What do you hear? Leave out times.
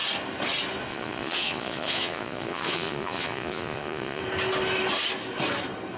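A GB Railfreight Class 66 diesel-electric freight locomotive passes close by.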